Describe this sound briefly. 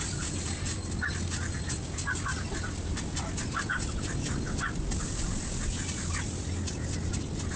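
Birds calling in short, scattered notes over a steady high hiss.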